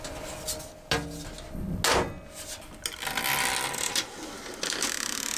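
Hands tucking cables away inside a PC case: rubbing and rustling, with a few clicks and knocks, one sharp click about one and a half seconds in.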